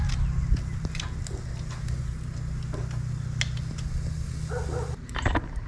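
Metal tongs clicking and scraping on a charcoal grill's steel grate as lamb chops are turned, in a scatter of sharp clicks over a steady low hum.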